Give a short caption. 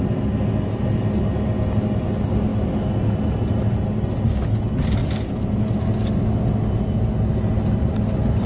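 Cabin noise of a Bombardier CRJ regional jet moving along the runway: the steady low rumble of its rear-mounted turbofan engines and rolling wheels, with a faint high whine and scattered knocks and rattles.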